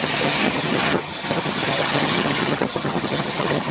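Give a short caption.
12715 Sachkhand Express passenger train running along the line, heard from inside a coach: a loud, steady rumble and rattle of the wheels on the rails, mixed with rushing air.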